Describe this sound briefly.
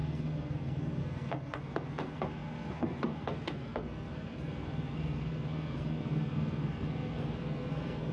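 Steady low hum of an idling diesel truck engine.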